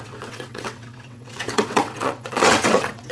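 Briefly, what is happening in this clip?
A small cardboard figure box opened and a clear plastic blister tray with a cardboard insert slid out and handled: scattered clicks, scrapes and crinkles of cardboard and stiff plastic, coming in irregular bunches.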